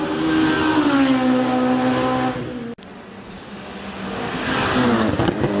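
Hill-climb race cars at full throttle passing close by, twice with a sudden break between them; each engine note climbs in loudness and drops in pitch as the car goes past.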